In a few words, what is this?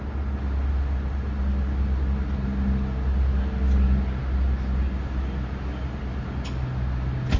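background rumble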